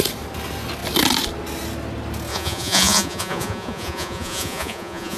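A few clicks, then two short rustling rasps about two seconds apart, over a low steady hum.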